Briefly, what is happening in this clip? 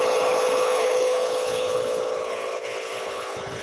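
Machinery running.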